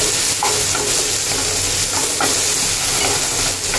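Chopped onion and tomato sizzling in oil in a non-stick frying pan as the tomato cooks down, with a spatula scraping and tapping the pan several times as it stirs.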